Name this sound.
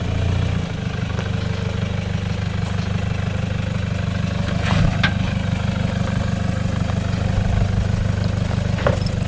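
car engine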